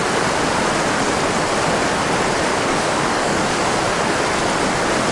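Swift river current rushing steadily over rocks through a whitewater riffle.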